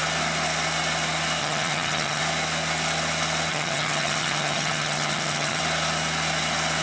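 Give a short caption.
TimberKing 2000 portable band sawmill running steadily, its engine driving the band blade through a log of blue quandong (Elaeocarpus grandis) during a cutting pass. A steady low engine note sits under the hiss of the blade in the wood.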